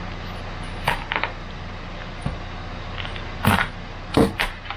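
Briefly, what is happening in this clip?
Utility knife cutting peel-and-stick stainless-look backsplash tile, with a series of sharp clicks and snaps as small trimmed pieces break off and drop.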